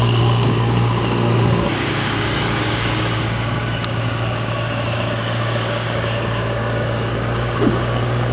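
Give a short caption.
JCB 3DX backhoe loader's diesel engine running steadily as the machine drives along the road, with passing motorcycles.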